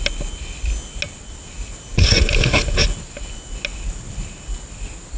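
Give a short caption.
Forest insects keep up a steady high-pitched drone.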